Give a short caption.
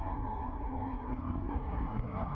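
Honda S2000's four-cylinder engine, with aftermarket intake and exhaust, revving up and down and holding high revs through a drift run, with tyres squealing, heard from inside the open-top cabin.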